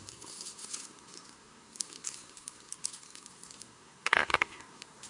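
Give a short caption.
Irregular scratchy rustling and crinkling from a kitten scrabbling and pouncing on a quilted bedspread.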